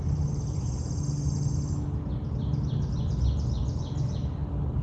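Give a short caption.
Outdoor ambience of birds and insects calling over a steady low rumble.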